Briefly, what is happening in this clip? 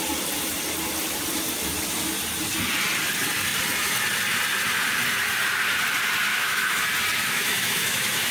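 Shower running, its water spraying and splashing over a person's arm.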